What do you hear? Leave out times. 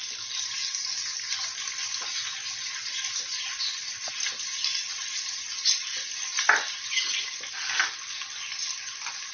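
Sliced onions frying in hot oil in an aluminium pot: a steady sizzle.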